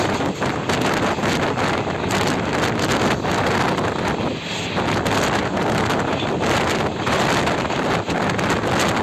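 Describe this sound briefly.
Strong wind buffeting the microphone at the open door of a passenger coach running at speed. The coach's rolling noise on the rails sits underneath as a steady rush.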